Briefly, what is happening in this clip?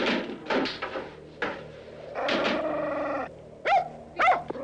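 Small long-haired dog barking in a run of short barks.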